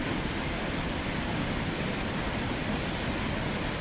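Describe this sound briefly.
Water pouring over the curved crest of a dam's overflow spillway: a loud, steady rush of falling water.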